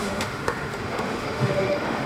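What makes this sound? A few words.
clapping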